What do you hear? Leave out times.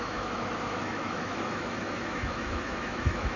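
Hair dryer blowing steadily while a freshly bathed puppy's coat is dried.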